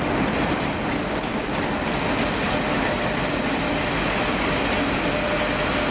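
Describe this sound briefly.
Class 47 diesel locomotive running as it hauls a train of Pullman coaches past.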